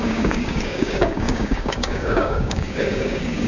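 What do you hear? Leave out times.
Mountain bike riding down a dirt forest trail: tyres rolling and skidding over the ground, with a steady low rumble and many small clicks and rattles from the bike as it goes over bumps.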